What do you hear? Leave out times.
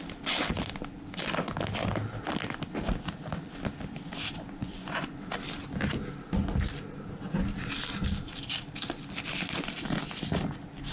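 Thin clear plastic card sleeves crinkling and rustling as trading cards are handled and slid into them, in irregular crackles and small clicks.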